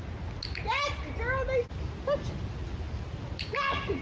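A woman's high-pitched, wordless calls to a dog: short syllables that rise and fall in pitch, in a quick run about a second in, once more a moment later and again near the end. A sharp click comes just before the first run.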